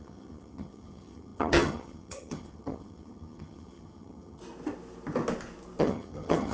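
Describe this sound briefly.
Kitchen clatter.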